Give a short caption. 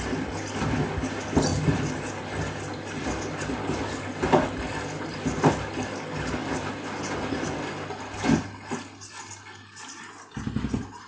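Candy front-loading washing machine on its final rinse: water running and sloshing in the drum over a steady low motor hum.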